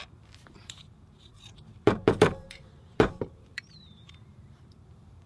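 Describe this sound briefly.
Clicks and knocks from a Honda Ruckus/Zoomer 50 carburetor body and its small brass jet being handled on a workbench.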